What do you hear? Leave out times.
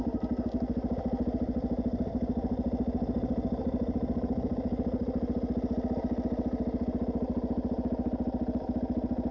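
Suzuki DR-Z400S single-cylinder four-stroke engine running steadily while the bike is ridden slowly, heard from a camera mounted on the bike.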